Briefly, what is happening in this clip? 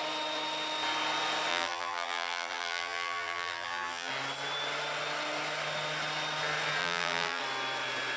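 Performax benchtop jointer running, its cutterhead planing the rough underside of a driftwood log as it is fed across. The running note shifts a couple of times as the load on the cutter changes.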